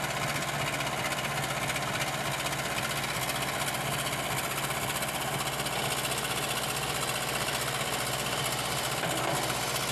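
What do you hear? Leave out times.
JCB backhoe loader's diesel engine running steadily while the backhoe digs gravel.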